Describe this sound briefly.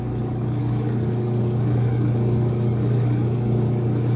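Frigidaire gas dryer starting up.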